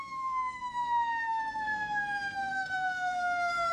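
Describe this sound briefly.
Traffic noise.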